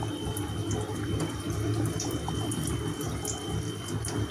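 Kachoris deep-frying in hot oil in a pan: a faint, steady sizzle with scattered small crackles.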